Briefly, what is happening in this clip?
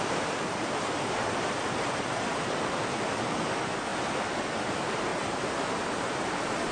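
Steady, loud rush of Class 3 whitewater rapids on a river.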